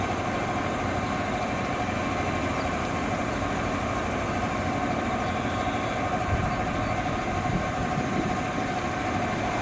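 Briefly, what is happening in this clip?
JR West 213 series electric train standing at the platform, its onboard equipment running with a steady hum and a faint constant whine.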